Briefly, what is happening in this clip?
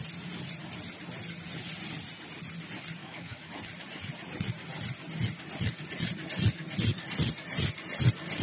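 Automatic KF94 mask production machine running at speed.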